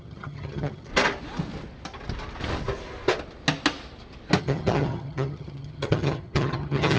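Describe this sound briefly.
Metal car trailer rattling and clanking: many irregular knocks and rattles over a low rumble.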